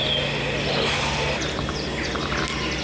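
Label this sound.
ambience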